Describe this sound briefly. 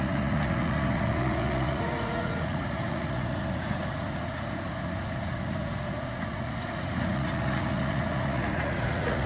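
Green Climber LV600 remote-controlled tracked slope mower running steadily under load, its Kohler engine driving the forestry mulching head as it shreds heavy brush. The level dips slightly a few times as the load changes.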